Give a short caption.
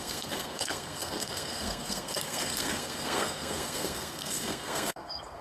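Steel blade of a hand angle weeder scraping and chopping through clumpy soil in quick, irregular scratches.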